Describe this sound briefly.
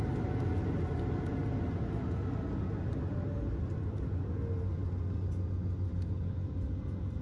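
Cabin noise of an Airbus A220-300 during the landing.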